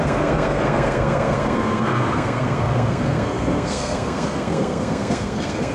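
Two-car electric tram pulling away from the platform: a steady rumble of wheels and running gear that slowly fades as it moves off, with a few short sharp clicks from about three and a half seconds in.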